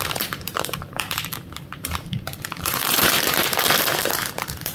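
Clear plastic packaging crinkling and crackling as it is handled, with scattered small crackles and a louder burst of crinkling about three seconds in that lasts about a second.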